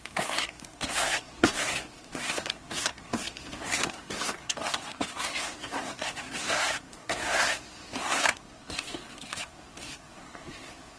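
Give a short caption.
Wet concrete mix being worked by hand in a plastic tub.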